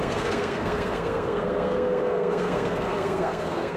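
Engine and road noise of a moving city bus, heard from inside the passenger cabin as a steady rumble, with a faint held whine through the middle.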